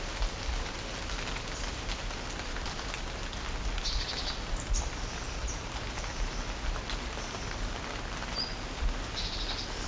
Sintra, trail towards Castelo dos Mouros - rain in the forest
heavy rain in the forest + birds. construction works sounds in the distance
Sintra, Portugal, September 2013